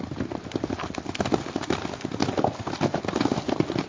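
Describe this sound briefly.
Hooves of several horses galloping over soft grass and mud, a quick, irregular patter of thuds.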